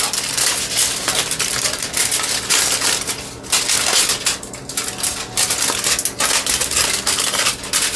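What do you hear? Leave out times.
Aluminium foil crinkling as it is handled and folded in the hands.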